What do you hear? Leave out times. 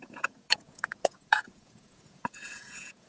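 Pen writing on paper: short, irregular scratching strokes and light taps of the tip.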